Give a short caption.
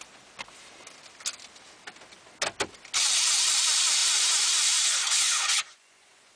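Plastic clicks and knocks from a replacement factory navigation radio unit being fitted and pushed into a truck's dash opening.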